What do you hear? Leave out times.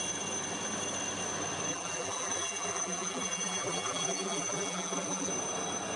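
Light turbine helicopter flying with a load on a long line: a steady high-pitched turbine whine over a broad rushing engine and rotor noise.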